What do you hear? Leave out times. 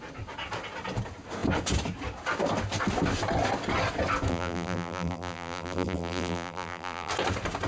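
Dogs panting hard while play-fighting, with irregular thumps and scuffles throughout.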